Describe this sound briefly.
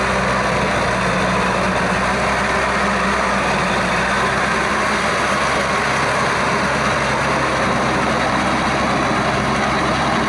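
Shibaura V52F Stiger tractor's 52 hp four-cylinder engine running steadily under load while pulling a rotary tiller through wet paddy mud.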